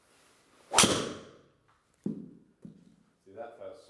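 Driver striking a golf ball off a tee: a brief swish of the downswing, then one loud, sharp crack with a short ring. The ball is struck about 10 mm toward the toe and 9 mm high on the face, which the players judge an effectively solid strike. Two lighter knocks follow about a second later.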